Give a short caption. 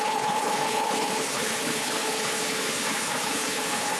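Industrial wide-belt sanding line for wood panels running: a steady rushing noise with a constant two-tone hum.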